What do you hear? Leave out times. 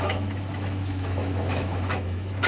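Hydraulic concrete pulverizer jaws on a large excavator crushing concrete, with irregular cracks and knocks of breaking concrete over the steady low hum of the excavator's diesel engine.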